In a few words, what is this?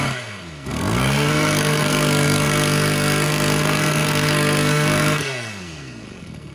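brush cutter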